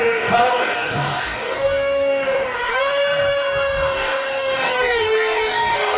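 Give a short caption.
Crowd booing.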